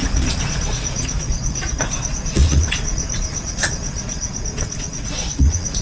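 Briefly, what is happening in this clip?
Crickets chirping in a steady, fast pulsing trill, with a few scattered soft clicks and knocks from people eating by hand at a table.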